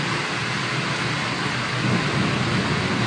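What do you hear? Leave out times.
Broth boiling in a stainless-steel pot on the stove, a steady bubbling hiss.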